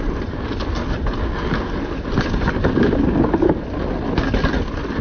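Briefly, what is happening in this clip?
Mountain bike riding down a dirt trail: steady rolling noise of the tyres over dirt and stones, broken by several louder jolts from bumps.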